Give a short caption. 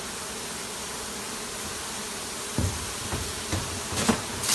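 A swarm of bees buzzing as one steady, dense hum.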